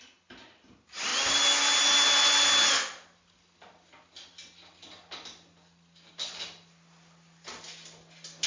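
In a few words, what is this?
drill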